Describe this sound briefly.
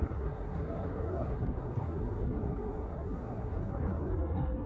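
Aircraft engine noise: a steady low rumble, heaviest in the bass, with no clear whine and no rise or fall.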